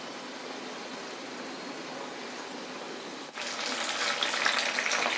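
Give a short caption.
Oil sizzling steadily around wheat-flour rolls shallow-frying in a pan.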